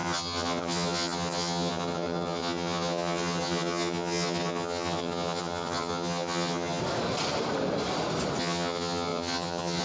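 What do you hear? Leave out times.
Foosball play on a Bonzini table: repeated sharp clacks of the ball being struck and of rods and handles knocking. Under them runs a steady murmur of voices in a large hall.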